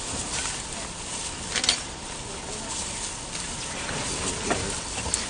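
African wild dogs feeding on an impala carcass: faint tearing and chewing with a few sharp snaps, over a steady background hiss.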